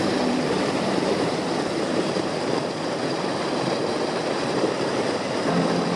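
Steady rushing of a small mountain stream's whitewater cascading over rocks into a pool.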